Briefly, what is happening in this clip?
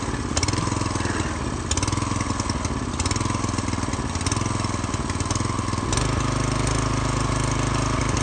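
179cc LCT single-cylinder overhead-valve engine, just fitted with 1.3:1 ratio rocker arms, running steadily.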